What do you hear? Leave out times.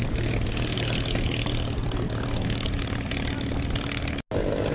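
Piston engine of a WW2-era propeller aircraft running steadily.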